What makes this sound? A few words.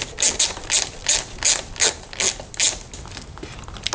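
ratchet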